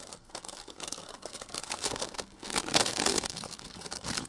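Plastic snack bag crinkling and rustling as it is handled, in irregular bursts that are loudest about two and a half seconds in.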